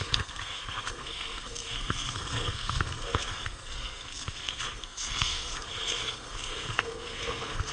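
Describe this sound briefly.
Mountain bike riding downhill over a loose stony gravel track: tyres crunching over stones and the bike clattering and rattling, with a low rumble of vibration on the helmet-mounted action camera.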